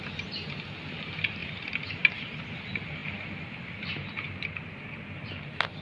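Chickens pecking at feed, their beaks tapping irregularly on a metal bowl and on paving stones, with a few sharper taps, over a low steady hum.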